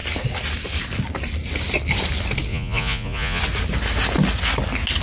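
Close-miked chewing of food, with soft wet mouth clicks and light paper crinkling, and a short low vocal sound about four seconds in.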